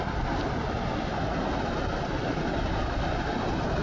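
Sea wind buffeting the microphone in a steady low rumble, over the wash of waves breaking on rocks.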